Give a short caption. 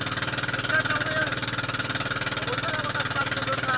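Motorized outrigger boat's engine running steadily at cruising speed, with a man's voice talking over it.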